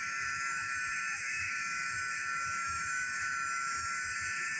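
Corded electric hair clipper buzzing steadily as it cuts a child's short hair.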